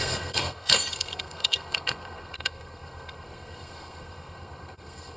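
Metal clinks from a hammer and small metal parts at a wooden workbench: one sharp clink about a second in, then a few lighter taps and clicks, over a low steady hum.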